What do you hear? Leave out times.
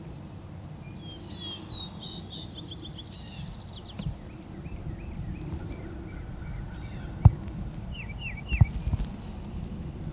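Wild turkey toms gobbling across an open field, with songbirds singing short repeated phrases and trills throughout. A scatter of sharp low knocks, the loudest sounds, comes at irregular intervals over a steady low rumble.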